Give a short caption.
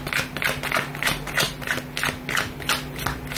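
A deck of tarot cards being shuffled by hand.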